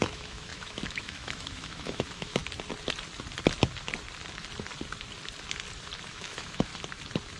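Steady rain falling on a puddle and wet fallen leaves, with many distinct drops splashing among the patter. Near the end a low rumble swells in under the rain.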